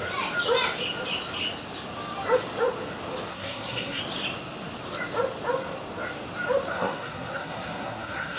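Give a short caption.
Squirrel gnawing at a walnut shell: short crunches at irregular intervals, often in pairs.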